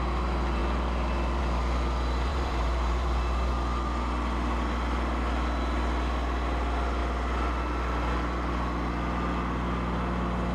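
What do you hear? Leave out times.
2005 New Holland TC30 compact tractor's diesel engine running steadily with the throttle up at PTO speed.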